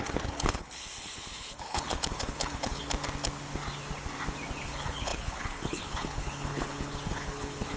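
Hoofbeats of a horse cantering under saddle on sand-and-dirt arena footing, with uneven clopping that dips quieter briefly about half a second in. A steady low hum runs underneath from about one and a half seconds in.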